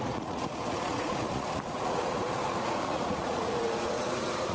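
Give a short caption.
Car engine running with tyre and road noise as the car drives slowly along a street, heard from inside the car.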